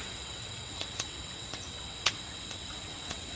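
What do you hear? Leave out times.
Crickets and other night insects chirping steadily in high, rapidly pulsing trills, with a few sharp clicks scattered through.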